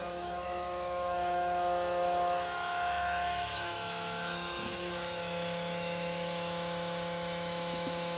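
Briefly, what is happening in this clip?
12-volt fuel transfer pump running with a steady whine while diesel is dispensed through the nozzle into a tractor's fuel tank.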